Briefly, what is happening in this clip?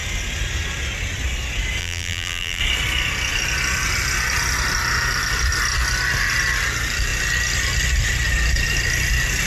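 Small engine of a walk-behind roller machine running steadily, slowly getting louder as it comes closer.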